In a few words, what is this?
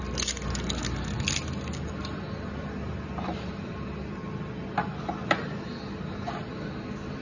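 keyboard handling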